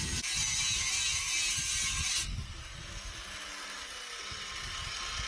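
Parkside angle grinder grinding rust off a steel spade blade: a loud, hissing grind of disc on metal. About two seconds in, the disc comes off the metal and the grinder runs on free, noticeably quieter.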